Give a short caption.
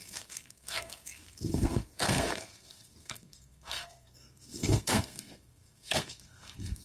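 Axe chopping wood on the ground.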